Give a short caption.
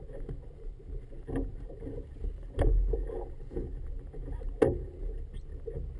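Wind rumbling on the microphone and water slapping against the hull of a small boat on choppy water.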